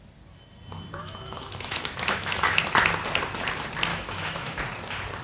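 After a brief lull, an audience applauds, the clapping building from about one and a half seconds in, with voices mixed in.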